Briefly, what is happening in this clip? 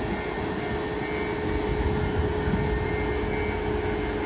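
Diesel-electric locomotive running steadily while it is turned on a turntable.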